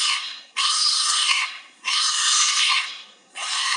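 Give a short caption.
Kittens crying out while being given injections.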